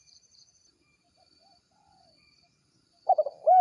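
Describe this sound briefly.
Spotted dove cooing.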